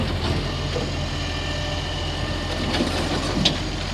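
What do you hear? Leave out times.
Dennis side-loader refuse truck running while its hydraulic arm lifts a recycling wheelie bin and tips it into the hopper. The hydraulics whine in stretches over the steady engine, and there are several sharp bangs as the arm grips, shakes and drops the bin and the lid slams.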